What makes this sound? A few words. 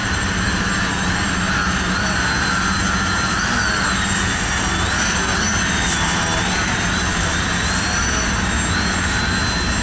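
RC airplane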